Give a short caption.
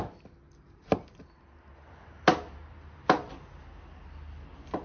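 Kitchen knife chopping soft roasted tomatoes on a wooden cutting board.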